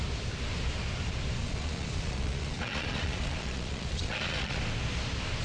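Short breathy hisses, beginning about halfway in and coming roughly every second and a half, over a steady low rumble.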